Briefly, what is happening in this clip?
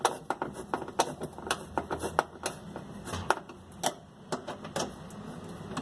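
Ratchet wrench clicking in quick, uneven runs as bolts on a washing machine's steel mechanism mounting plate are turned.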